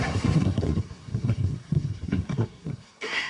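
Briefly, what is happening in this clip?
Microphone handling noise.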